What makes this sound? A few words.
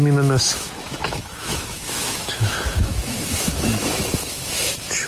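voice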